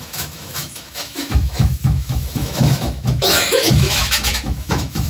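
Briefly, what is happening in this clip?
Irregular knocks, thumps and scrapes of bread being worked by hand at a wood-fired clay oven: a long wooden peel and wooden tools knocking and scraping at the oven mouth, and dough being handled on a board.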